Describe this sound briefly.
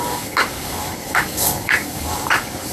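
Bubbles of a silicone Pop It fidget toy being pressed one after another, each giving a short, sharp pop.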